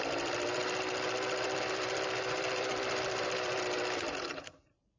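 Film projector running with a steady mechanical whir and rattle, the stock sound of an old-film countdown leader. A sharp click comes about four seconds in, and the whir stops half a second later.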